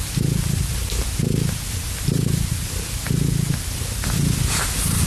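A cat purring faintly, in an even rhythm that swells and fades about once a second as she breathes in and out. The cat is a mother in labour, about to pass a placenta.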